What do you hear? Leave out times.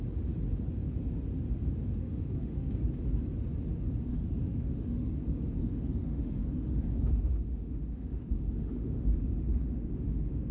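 Airbus A321 passenger-cabin noise on final approach: a steady low rumble of engines and rushing air.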